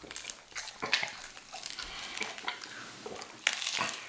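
Close-miked eating sounds: a bite into a sauce-dipped grilled cheeseburger and chewing, a run of wet smacks and crackles, loudest a little after a second in and near the end.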